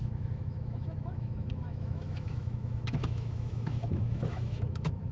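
Car engine idling, heard from inside the cabin as a steady low hum, with a few short knocks on the car's body as snow is brushed off the outside. A man's voice starts at the very end.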